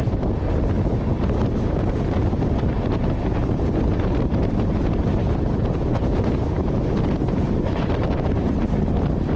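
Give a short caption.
Heavy wind noise on the microphone over the steady running rumble of a moving train.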